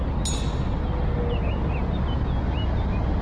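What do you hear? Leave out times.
Outdoor town ambience.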